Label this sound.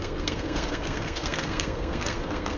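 pasta package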